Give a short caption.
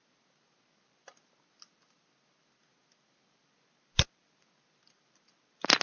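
Computer mouse and keyboard clicking during text editing.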